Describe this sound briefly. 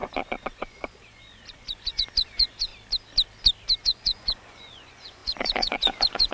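Merganser ducklings peeping in quick runs of high, thin notes as they leave a tree-hole nest. Several short bursts of a lower, rapidly pulsed call break in between the runs.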